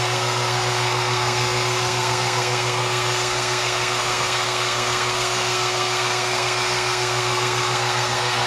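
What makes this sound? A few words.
router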